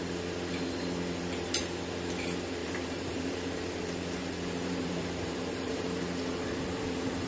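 Metal forks clicking and scraping lightly on plates during eating, with one sharper clink about one and a half seconds in, over a steady mechanical hum like a room fan.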